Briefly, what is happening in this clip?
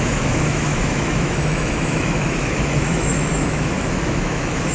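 Steady traffic noise from a busy multi-lane expressway, the combined sound of many cars' engines and tyres.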